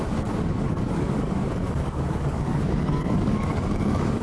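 Motorcycle on the move: a steady drone of engine and road with wind noise on the helmet microphone.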